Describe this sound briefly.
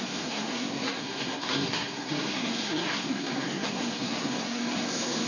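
Hardwood sawmill machinery running: a continuous loud mechanical din of conveyors and log-handling and sawing equipment.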